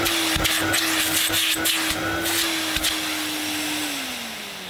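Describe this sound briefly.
Hoover Galaxy 1100SE cylinder vacuum cleaner running at full power, a steady motor whine over rushing air, with a few light knocks.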